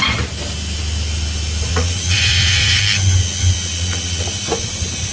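Rotary tattoo machine (Dragonfly) running, its small motor giving a faint steady low hum that swells into a buzz for just under a second about two and a half seconds in. A short handling rustle comes near the start.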